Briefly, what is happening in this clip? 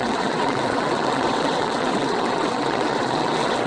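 A steady, unchanging rushing noise, like white noise or running water, with no rise or fall in level.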